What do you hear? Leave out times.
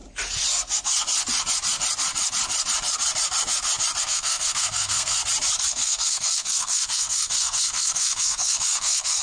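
A small wooden block rubbed back and forth by hand on a flat sheet of sandpaper in fast, even strokes, flattening its face. A few light handling knocks come first.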